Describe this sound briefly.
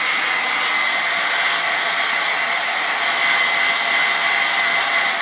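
Hand-held hair dryer blowing steadily with a thin high whine.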